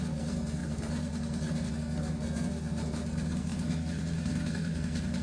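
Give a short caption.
Motorcycle engine running.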